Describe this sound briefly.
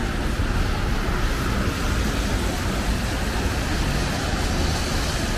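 Steady city street traffic noise: cars and other vehicles running past, an even hiss with a low rumble underneath.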